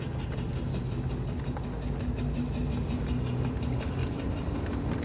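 Classic car's engine running steadily under way, heard from inside the car, with road and wind noise; its pitch edges up a little about four seconds in.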